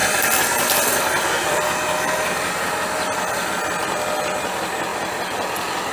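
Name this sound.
truck engine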